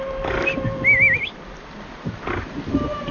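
Rain falling on a river, with a short wavering whistle-like call about half a second in and a fainter one near the end, over a faint steady hum.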